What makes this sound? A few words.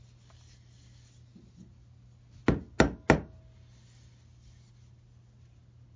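wooden mallet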